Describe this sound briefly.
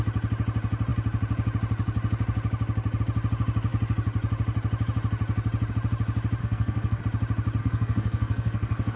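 Motorcycle engine running steadily while riding, its low note holding even with no revving.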